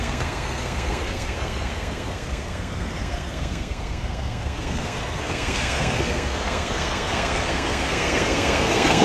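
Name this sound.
sea waves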